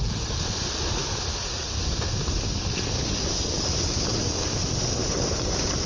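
Skis sliding over snow with a steady rushing hiss, and wind rumbling on the microphone.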